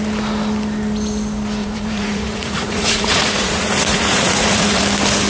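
Footsteps and rustling through forest-floor undergrowth and leaf litter, with a few sharp clicks and crackles in the second half, over a faint steady hum.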